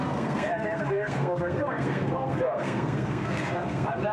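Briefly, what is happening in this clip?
A field of hobby stock race cars' engines running steadily at low speed as the pack rolls around together, with people's voices over them.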